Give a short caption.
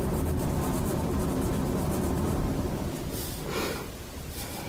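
Graphite pencil shading on paper.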